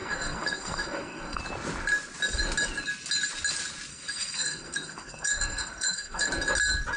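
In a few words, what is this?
dog bell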